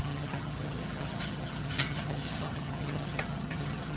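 Steady low hum under faint murmuring of a gathered crowd, with a few sharp clicks about one and a half, two and three and a half seconds in.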